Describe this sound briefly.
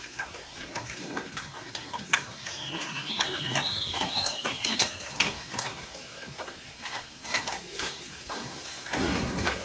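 Rottweiler chewing and crunching mutton bones: an uneven run of sharp cracks and clicks.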